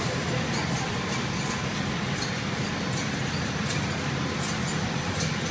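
Aluminium-foil printing machine running: a steady mechanical rumble with frequent light, irregular ticking over it.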